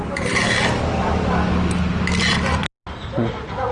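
Spatula scraping fried veldt grape, shallots and chillies out of a pan into a steel mixer jar, in two short bursts of metal-on-pan scraping. After a brief break there are a few light clicks as the jar is handled.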